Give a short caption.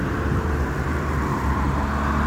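A motor vehicle passing by.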